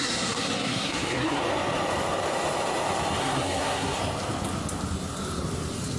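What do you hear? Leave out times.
Thunderstorm soundtrack.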